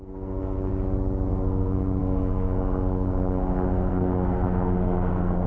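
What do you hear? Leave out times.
Bell 206 helicopter in flight: the fast, steady beat of its two-blade main rotor under a steady droning tone.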